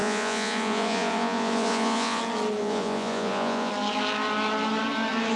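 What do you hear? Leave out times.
Racing touring-car engines running hard at full throttle. The engine note climbs steadily and drops back again and again as the cars change gear.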